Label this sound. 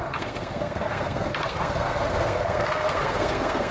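steam train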